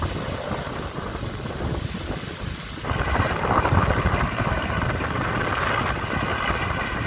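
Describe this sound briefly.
Wind buffeting a phone's microphone, a steady rumbling rush.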